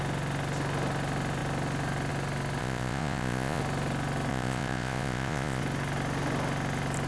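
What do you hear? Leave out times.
Go-Ahead London bus SE103's diesel engine running at a steady idle, heard from inside the passenger saloon as a constant low hum with no change in pitch.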